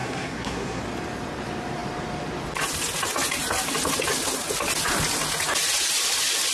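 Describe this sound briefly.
Sliced meat with chopped potato, carrot and onion sizzling as they are stir-fried in a frying pan over medium heat, with a spatula clicking and scraping against the pan.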